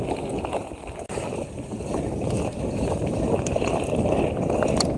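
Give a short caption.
Mountain bike being ridden on a wet trail: a steady rumble of wind and tyre noise on the bike-mounted camera.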